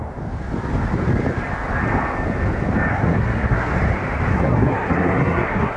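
Jet engine noise from a Qatar Airways Airbus A350-900's Rolls-Royce Trent XWB turbofans, a dense rumble that grows louder about a second in, with a faint high whine for a couple of seconds. Wind buffets the microphone.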